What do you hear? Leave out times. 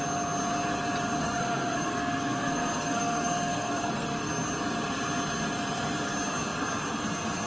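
Bagless canister vacuum cleaner running steadily, its motor giving an even rushing noise with a steady whine.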